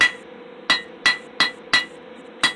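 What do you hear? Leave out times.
Hand hammer striking a red-hot steel bar on an anvil, in runs of several quick blows with short pauses, each blow with a short metallic ring.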